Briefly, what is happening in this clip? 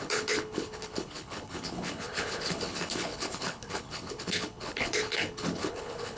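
Hands working parts on the metal chassis of a vintage Hoover Senior upright vacuum: scattered light metallic clinks and knocks, with scraping and rubbing in between.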